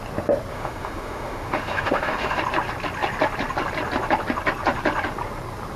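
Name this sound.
liquid pouring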